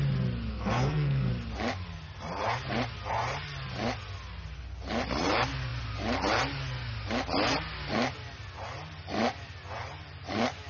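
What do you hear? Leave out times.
Sports car engines revved in quick repeated blips.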